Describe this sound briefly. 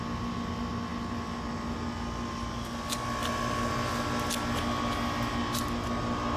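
Air conditioner running at full blast.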